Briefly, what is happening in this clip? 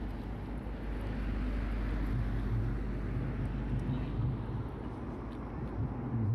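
Outdoor ambience: a steady low rumble with a low engine hum that comes and goes, and faint voices in the background.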